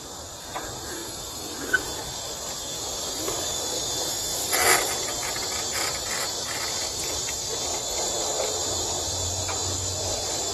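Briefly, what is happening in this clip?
Steady high-pitched chorus of insects in the grass.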